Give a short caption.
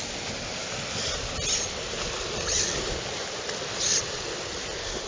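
Rushing water in a fast-flowing irrigation wasteway: a steady, even rush, with scattered short clicks and rustles over it.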